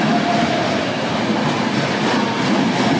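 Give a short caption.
ÖBB passenger coaches rolling past along the platform, their wheels rumbling on the rails.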